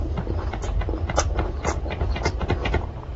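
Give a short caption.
A man chewing a mouthful of gwamegi wrapped in cabbage and laver: faint, frequent wet clicks and smacks of chewing, over a low steady hum.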